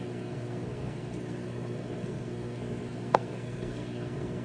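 Freshwater aquarium's pump and water circulation running: a steady low hum with faint bubbling. A single sharp click about three seconds in.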